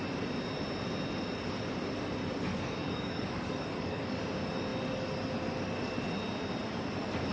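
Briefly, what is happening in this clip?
Butyl rubber sheet production line running: a steady machine hum and whir from its motors and rollers, with a few steady high whining tones and occasional faint clicks.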